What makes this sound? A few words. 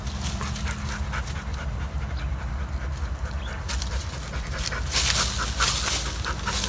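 dog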